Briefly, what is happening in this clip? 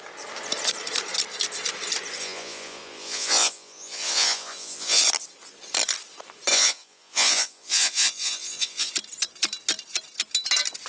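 Gloved hands ripping clumps of grass and weeds out of packed soil by the roots: repeated crackling, tearing rustles with short pauses between pulls.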